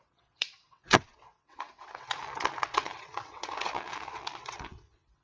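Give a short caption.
A mailing package being handled and torn open by hand: irregular rustling, crinkling and tearing.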